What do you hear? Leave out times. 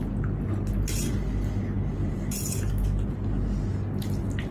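Eating utensils clinking and scraping irregularly against a bowl of noodles, over a steady low hum.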